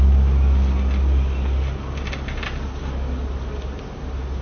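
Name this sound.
hum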